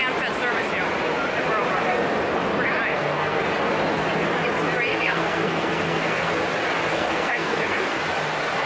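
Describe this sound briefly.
Crowd babble: many people talking at once in a steady, busy din, with no one voice standing out.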